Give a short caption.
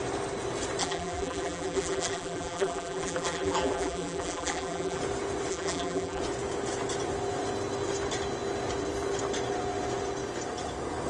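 Newlong paper-sack bottoming machine running.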